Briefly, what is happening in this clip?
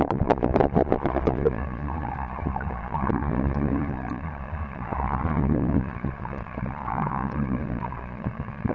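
Muffled water noise picked up by a camera held under water.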